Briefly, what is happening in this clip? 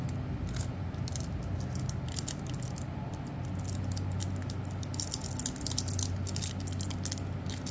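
Scattered light crinkles and small clicks of nail transfer foil being handled and pressed onto a plastic press-on nail tip by hand, over a steady low hum.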